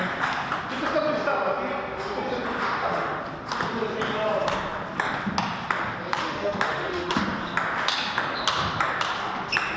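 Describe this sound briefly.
Table tennis ball being hit back and forth in rallies: quick sharp clicks as the plastic ball strikes the rubber paddles and bounces on the table, repeating throughout.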